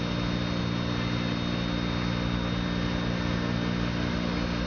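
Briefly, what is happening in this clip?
Spindle of a Thermwood M-90 five-axis CNC router running as its cutter mills MDF: a loud, steady machine noise over a constant hum.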